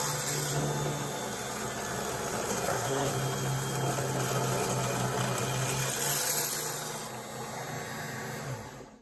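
Small benchtop drill press running steadily with a low motor hum as it works a 2.5 mm hole through a model truck's aluminium chassis rail, then winding down and stopping near the end.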